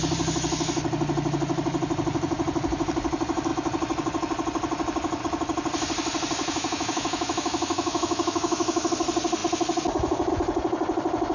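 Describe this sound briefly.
Air compressor running steadily with a fast, even pulse, under the hiss of a siphon-feed air spray gun spraying a finish coat.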